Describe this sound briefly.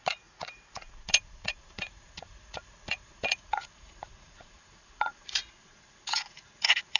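Wooden pestle pounding peanuts in a clay mortar.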